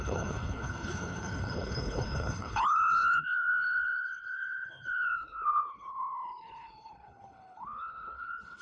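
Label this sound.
siren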